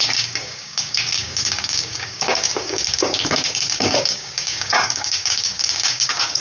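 Cumin seeds and a dried red chilli frying in hot mustard oil in a kadhai, the seeds crackling with many quick, irregular pops as the tempering cooks.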